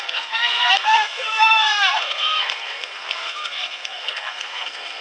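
Poolside spectators shouting encouragement in high-pitched voices, with long falling calls loudest from about a half to two and a half seconds in, over steady crowd noise.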